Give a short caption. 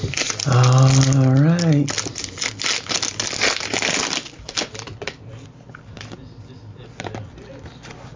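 Trading card pack wrappers torn open and crinkled.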